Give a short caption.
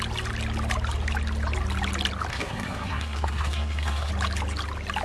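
Pool water trickling and splashing in a steady patter of small droplet sounds, over a low steady hum.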